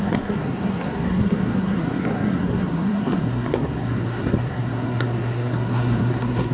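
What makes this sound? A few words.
camcorder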